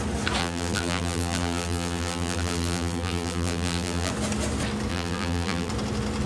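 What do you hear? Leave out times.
Egg, shredded cabbage, carrot and ham frying on a flat steel griddle, with a metal scraper striking the griddle plate as it chops the egg layer into portions.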